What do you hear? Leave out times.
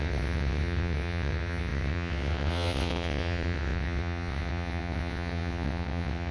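Outdoor background noise: a steady low rumble like wind on the microphone.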